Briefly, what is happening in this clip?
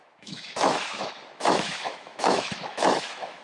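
Multi-shot consumer fireworks cake firing.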